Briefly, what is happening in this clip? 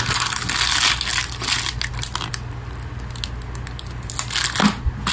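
Beyblade Random Booster packaging being opened by hand: plastic wrapping crinkling and tearing in irregular bursts, with small sharp clicks.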